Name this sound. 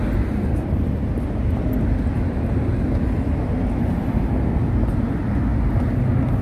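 traffic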